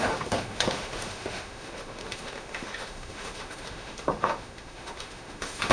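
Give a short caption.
Figure parts and packaging being handled off to the side: light rustling and small clicks.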